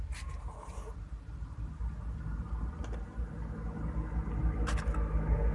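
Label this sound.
cat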